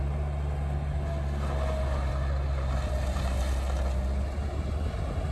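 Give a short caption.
Bobcat 753 skid steer's diesel engine running steadily.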